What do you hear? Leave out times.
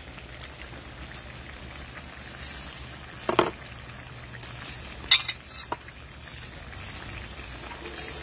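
Curry of squash and eddoes simmering in an uncovered stainless skillet over a wood fire, with steady bubbling.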